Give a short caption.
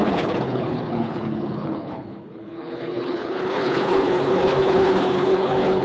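Pro Late Model race car's V8 engine at speed on track, heard from inside the cockpit, its pitch rising and falling as the driver accelerates and lifts through the corners.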